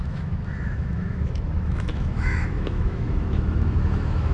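Crows cawing a few short times, the loudest about two seconds in, over a steady low rumble.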